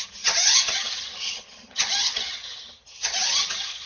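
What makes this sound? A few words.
RC car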